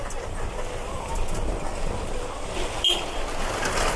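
Street ambience: indistinct distant voices over a faint steady low hum, with one short high-pitched sound about three seconds in.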